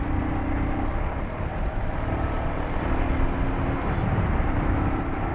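Motorcycle riding at speed: wind rushing over the helmet microphone, with the engine's steady hum coming and going underneath.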